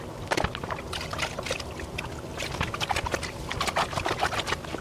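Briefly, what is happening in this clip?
Aquarium water sloshing and splashing as a gravel siphon and hands work in the tank, with irregular clicks and knocks.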